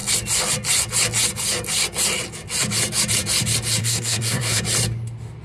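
An abrasive strip pulled back and forth around a steel axle shaft, shoeshine style, in quick rasping strokes several a second, cleaning weathering off the shaft so the wheel hub will slide on; the rubbing stops about a second and a half before the end.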